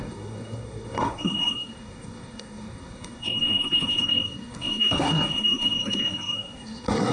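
Washer-dryer control panel beeping while the child lock is on: a short high beep, then two longer beeps, as its buttons and programme dial are tried. A button click comes at the start and another about a second in, and a steady noise rises near the end.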